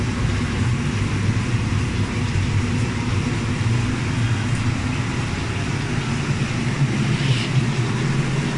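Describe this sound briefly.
Kitchen range hood exhaust fan running steadily: a low hum under a broad whoosh.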